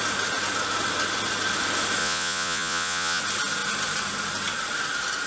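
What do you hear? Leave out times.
Drill press running with its bit cutting into scrap steel held in a machine vise.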